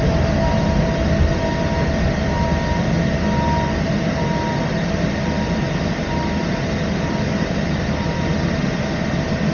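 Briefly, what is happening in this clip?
Peak Tram funicular car running down its track, heard from inside the car: a steady rumble.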